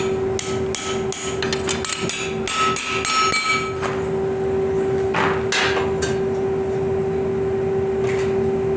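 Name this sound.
hammer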